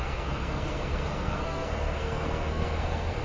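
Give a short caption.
Single-cylinder engine of a TVS Apache motorcycle running as it rides off and moves through traffic.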